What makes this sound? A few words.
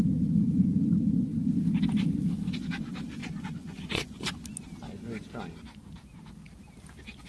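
dog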